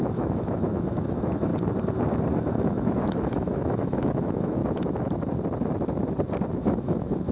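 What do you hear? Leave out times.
Heavy wind rush over a bumper-mounted camera at track speed.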